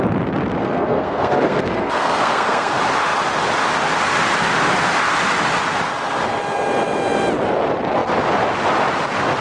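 Wind rushing over the microphone of an onboard camera on an EasyStar RC foam plane in flight, with its electric pusher motor running. The rush grows louder about one and a half seconds in, and a steady whine sounds for about a second and a half around six and a half seconds in, as the plane climbs through a loop.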